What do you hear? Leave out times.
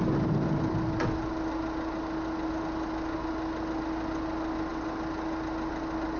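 Steady hum of an idling engine.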